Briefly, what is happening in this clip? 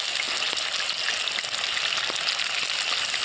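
Campfire crackling under a cast-iron skillet, with a thin high tone in the background.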